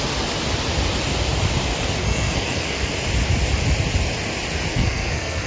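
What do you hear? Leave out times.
Waterfall rushing, a steady wash of falling water, with wind buffeting the microphone in gusts.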